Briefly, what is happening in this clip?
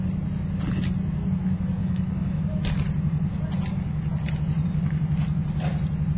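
A steady low mechanical hum, with a few light clicks and taps scattered through it.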